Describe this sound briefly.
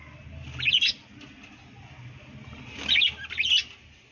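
Pet budgerigars chirping.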